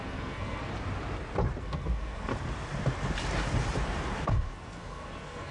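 Car passenger door: a sharp click as it is opened about one and a half seconds in, small knocks and rustles as someone climbs into the seat, then the door shut with a thump near the end.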